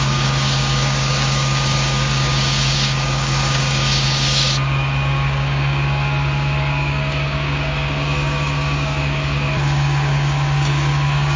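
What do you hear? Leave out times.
Hydro-vac truck's engine and vacuum blower running at a steady, loud drone with a constant low hum, the suction line pulling air and soil from an excavation hole.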